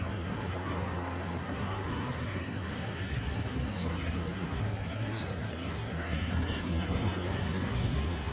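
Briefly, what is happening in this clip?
Steady roadside traffic noise, an even hum and hiss with no distinct events.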